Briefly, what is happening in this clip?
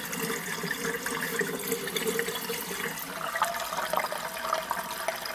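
A dishwasher draining: water flowing steadily through the sink-top air gap (anti-backflow valve) into the sink drain. The flow is the sign that the cleaned air gap is passing water freely.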